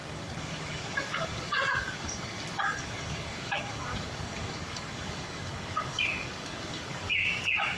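Bantam chickens making a few short, quiet clucks while feeding, with the loudest pair of calls close together near the end.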